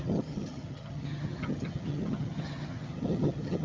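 Zetor Major CL 80 tractor's 80-horsepower diesel engine running steadily under load while pulling a seed drill through the soil.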